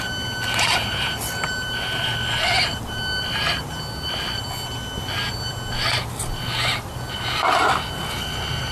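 Axial SCX24 micro RC crawler's small electric motor and gears giving a thin, high whine that starts and stops in short spurts, with faint clicks of the tyres and chassis on rock and one louder scrape about seven and a half seconds in.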